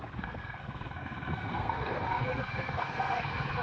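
Motorcycle riding at a steady speed: low engine hum under rushing air on the microphone.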